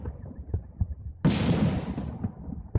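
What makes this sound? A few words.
fireworks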